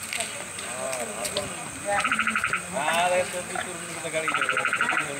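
Frog calling at night: three short, rapid pulsed trills, each about half a second long and a couple of seconds apart.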